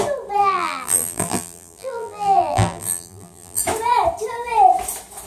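High-pitched wordless voice sounds, gliding up and down, over a few sharp clicks and knocks from plastic food-storage containers being handled.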